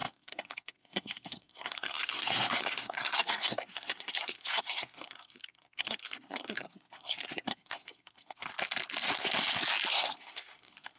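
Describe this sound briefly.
Foil wrappers of 2014 Topps Chrome football card packs crinkling and tearing as they are opened and handled, in irregular bursts of crackle with sharp clicks.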